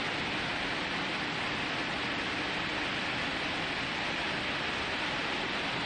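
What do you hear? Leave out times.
Running rice extrusion production line: a steady, loud machinery noise, like a rushing hiss, with no breaks.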